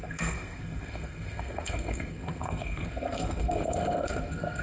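A single sharp knock about half a second in, then canned chickpeas tipped from the tin, plopping and splashing into a saucepan of thin tomato sauce for a second or so.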